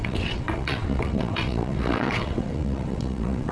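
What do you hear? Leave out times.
Footsteps crunching and scuffing on a dry, gravelly dirt floor: irregular light crunches.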